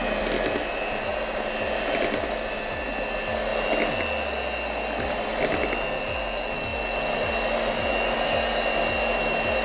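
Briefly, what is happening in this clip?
Electric hand mixer running steadily at speed, its twin beaters whipping cream and condensed milk in a steel bowl: a constant motor hum with a high whine over it and a few light clicks.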